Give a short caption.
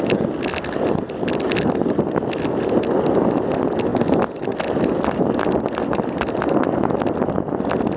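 Wind rushing over the microphone of a camera mounted on a moving bicycle, with irregular clicks and rattles from the bike and its mount as it rolls over the paved path.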